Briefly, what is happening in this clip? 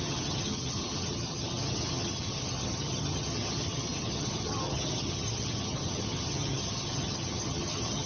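Paint spray gun hissing as it sprays a coat of clearcoat.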